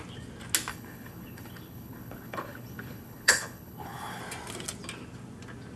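A few isolated sharp clicks and knocks from hands working an electric fan's plastic push-through mounting retainers and wires on a transmission oil cooler, the loudest about three and a half seconds in, over a faint steady hum.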